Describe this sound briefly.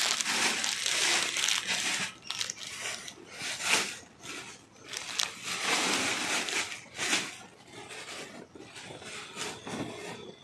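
Disposable white protective coverall crinkling and rustling as it is stepped into and pulled up over clothes.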